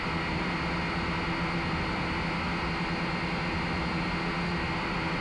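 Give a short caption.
Syma X5C quadcopter's four brushed motors and propellers whirring steadily at a constant pitch, heard up close through the drone's onboard camera microphone.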